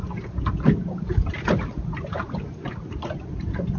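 Water slapping against the hull of a small boat, with a steady low wind rumble on the microphone and many short knocks and splashes.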